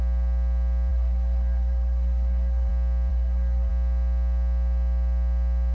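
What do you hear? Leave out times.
Steady electrical mains hum with a buzz in the audio feed.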